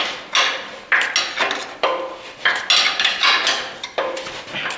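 Steel wrench clinking and clanking against the nut and bolt of a truck trailer's turntable, sharp metallic knocks about twice a second with short ringing tails. The bolt being worked on has just had its thread strip under the wrench.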